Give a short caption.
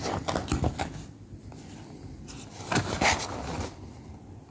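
Cardboard box rustling, scraping and crinkling in irregular bursts as a kitten squirms inside it, with a few sharp clicks.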